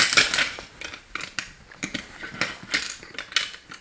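Plastic Lego bricks being handled: a rattling clatter about a second long at the start, then a run of small clicks and rattles as pieces are picked up and fitted.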